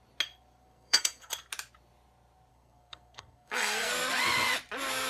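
Makita 18 V cordless drill boring a tap-drill hole in a metal bracket. A few light metallic clinks come first, then the drill starts about three and a half seconds in, stops briefly a second later, and runs again at a slightly lower pitch under load.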